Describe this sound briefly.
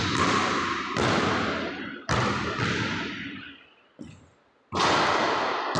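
A basketball repeatedly thuds on a hardwood gym floor and bangs off the backboard and rim. Each hit rings out with a long echo through the large, empty gym.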